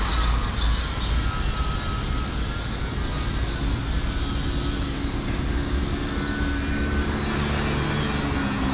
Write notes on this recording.
in the parking lot, Very hot weather, Traffic Sound